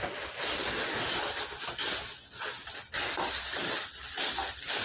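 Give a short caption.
Plastic bag crinkling and rustling in irregular bursts as it is handled and pulled off a wrapped object.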